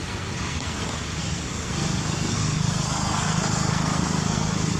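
Steady outdoor background noise with a low hum that grows louder after about two seconds, and two brief faint clicks about a second in.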